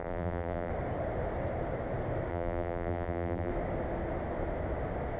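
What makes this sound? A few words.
ambient rumble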